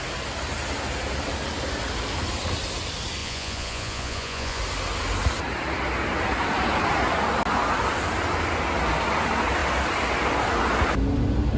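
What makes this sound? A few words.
traffic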